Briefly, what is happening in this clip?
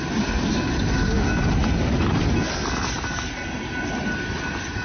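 Empty coal gondola cars of a freight train rolling past, their wheels rumbling and clattering on the rails.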